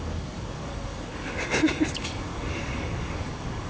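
A short two-part cry about halfway through: one sharp call, then a weaker echo of it a moment later.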